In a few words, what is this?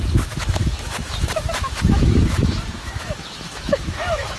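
wind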